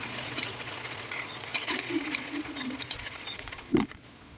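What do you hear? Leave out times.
Dry beans trickling and pattering down onto a tarpaulin as they are poured from a basin held overhead to winnow them. Faint scattered ticks throughout.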